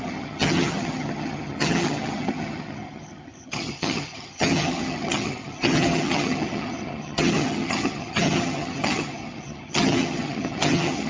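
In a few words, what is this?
firework cake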